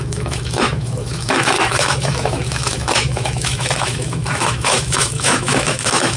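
Plastic bubble mailer crinkling and rustling in irregular bursts as it is slit open with a blade and pulled apart by hand, with a single sharp knock near the end.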